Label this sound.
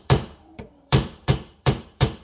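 hammer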